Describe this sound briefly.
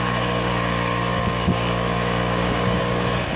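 A vehicle's engine running under load on a rough, stony dirt track, its note stepping up and down in pitch several times as the revs change, with knocks and rattles from the ground.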